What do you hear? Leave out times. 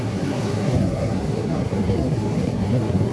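Steady low rumble of wind buffeting the microphone.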